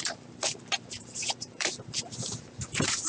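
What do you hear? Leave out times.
Baseball trading cards flicked through by hand, with light paper clicks and slides.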